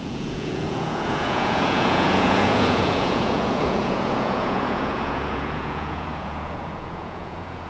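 A road vehicle passing close by: engine and tyre noise swell to a peak about two and a half seconds in, then slowly fade away.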